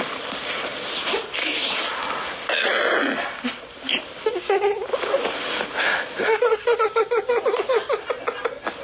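A man laughing helplessly: wheezing, breathy gasps and squeaks, turning in the last few seconds into a fast run of high-pitched giggles.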